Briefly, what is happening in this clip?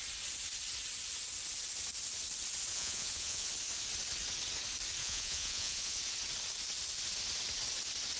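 Road and wind noise inside a moving vehicle's cabin: an even, steady hiss over a faint low rumble.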